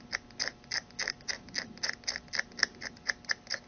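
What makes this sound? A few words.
ticking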